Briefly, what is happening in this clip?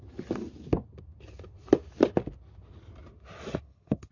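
Plastic Blu-ray cases being handled on a shelf.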